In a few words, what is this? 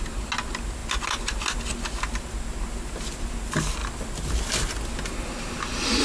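clicks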